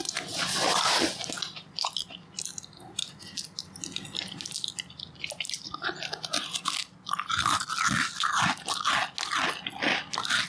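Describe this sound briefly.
Crisp glucose biscuits being bitten and chewed.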